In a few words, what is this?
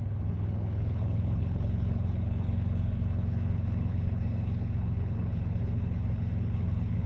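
golf cart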